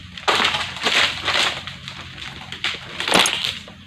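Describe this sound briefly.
An egrek (long-pole palm sickle) cutting through dry, drooping oil palm fronds.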